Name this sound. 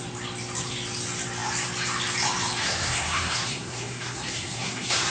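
tap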